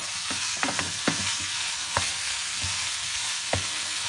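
Tofu cubes in chili-garlic paste sizzling in a little oil in a non-stick frying pan, stirred with a wooden spatula that knocks and scrapes against the pan at irregular moments.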